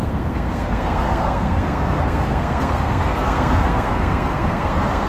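City street traffic: a steady rumble of passing vehicles, swelling a little as one goes by.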